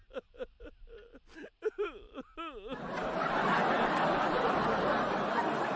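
Short bursts of snickering laughter with bending pitch. About two and a half seconds in, a loud, even hissing noise takes over suddenly.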